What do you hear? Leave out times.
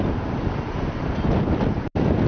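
Steady road and engine noise of a moving vehicle, with wind buffeting the microphone.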